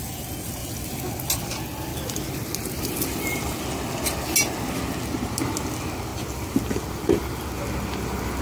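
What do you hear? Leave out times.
Chana dal fritters sizzling as they deep-fry in a wok of hot oil.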